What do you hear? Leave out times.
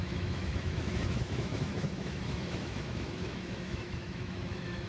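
Freight train hopper cars rolling past: a loud, steady rumble of steel wheels on rail with a clickety-clack over the rail joints and a faint wheel squeal.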